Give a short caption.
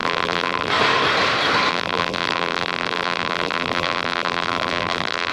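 A wooden ratchet clapper (matraca) rattling loudly and without pause, the clapper used in place of bells on Good Friday, with two brief dips in the rattling.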